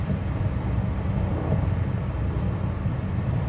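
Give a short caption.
JR West 225-5100 series electric train with a Toshiba IGBT inverter running, heard from inside a motor car: a steady low rumble of wheels on rail.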